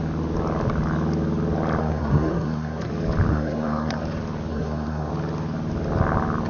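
A steady low mechanical hum of several even tones, with soft wind gusts on the microphone now and then.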